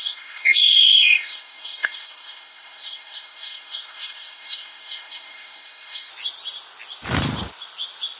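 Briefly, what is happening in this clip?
Small songbirds chirping and calling.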